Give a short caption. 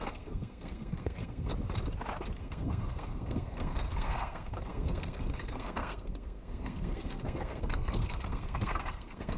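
Downhill mountain bike ridden fast down a dirt trail: a constant rumble of wind on the helmet camera's microphone, with the tyres scrubbing dirt and the chain and frame rattling and knocking over bumps and roots.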